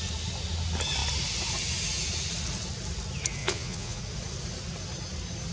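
Outdoor forest ambience: a steady high hiss over a low rumble, with a few sharp clicks and a short falling squeak about three and a half seconds in.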